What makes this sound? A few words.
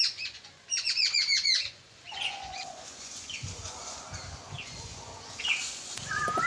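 birds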